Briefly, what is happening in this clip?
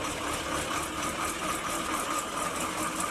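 Heavy diesel farm machinery running steadily through a maize silage harvest. The first part comes from the forage harvesting as chopped maize is blown into a forage wagon.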